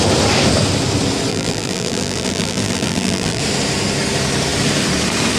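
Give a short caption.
2010 Jeep Grand Cherokee's 3.7L V6 running as the SUV climbs a dirt trail and drives past close by, under a steady hiss.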